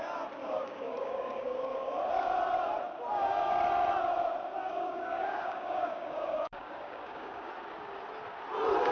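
Large stadium crowd of football supporters singing a chant together in long held notes. About six and a half seconds in, the sound cuts off abruptly to a steadier crowd noise, which swells into loud massed shouting near the end.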